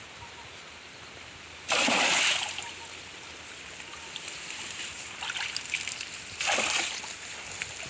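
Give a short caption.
Water splashing around a cast net with a large fish caught in it as the net is gathered in by hand in the shallows. There are four loud splashes spread out over a faint steady water hiss, the last two closer together.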